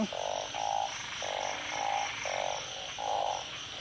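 Chorus of calling narrow-mouthed frogs (Thai 'ung', burrowing frogs that come out to breed after rain): a run of repeated call notes, each about half a second long, about six in four seconds, over a steady high hiss.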